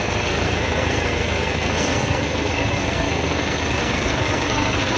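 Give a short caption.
A heavy vehicle's diesel engine idling steadily.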